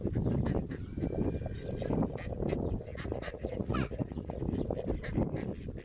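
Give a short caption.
A flock of ducks quacking, many short calls overlapping without a break.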